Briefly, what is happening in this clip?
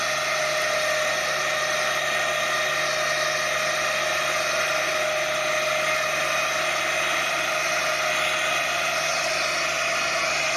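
Tractor running with a PTO-driven NEWBANG DRM165 drum mower cutting dense tall grass: a loud, steady mechanical whine that holds its pitch throughout.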